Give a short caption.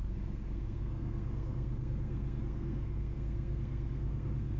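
Mercedes-Benz truck's diesel engine running steadily under way, a low drone with a fine pulse.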